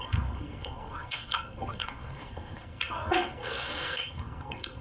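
Two people chewing and biting mango slices: scattered short crunching clicks and mouth smacks, with a breathy hiss a little past the middle.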